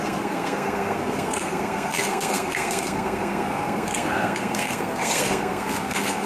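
Eating rice by hand from an opened paper nasi lemak wrapper: scattered soft crinkles of the wrapper and squishes of the rice, over a steady background hum.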